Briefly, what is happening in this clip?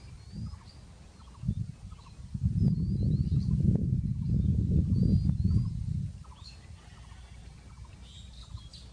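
Birds calling with short repeated chirps, broken by bursts of low rumbling.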